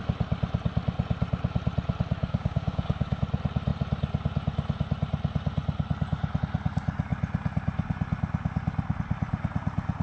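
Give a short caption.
1964 Ward Squire 9 garden tractor driving off in first gear, its gasoline engine (swapped in from a vintage generator) running with a steady, even, rapid beat.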